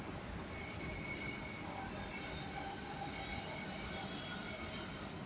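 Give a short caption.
A train's wheels squealing on the rails.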